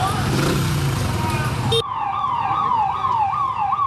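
A wailing ambulance siren cuts in sharply halfway through. It sweeps down in pitch and snaps back up, about three times a second. Before it comes a dense, noisy street commotion.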